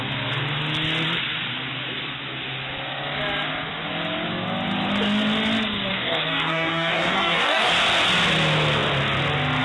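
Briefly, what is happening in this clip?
Ford Escort drift cars' engines revving hard, rising and falling again and again as the cars are thrown sideways through the corners, over a steady hiss of noise.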